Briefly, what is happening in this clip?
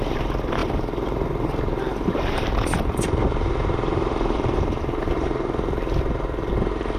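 Engine running steadily aboard a fishing boat, a constant low drone, with a few sharp clicks or knocks over it.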